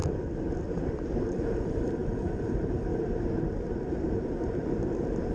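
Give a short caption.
Steady rumble of wind on the microphone and road-bike tyres on asphalt, heard from a camera on a racing bicycle at speed.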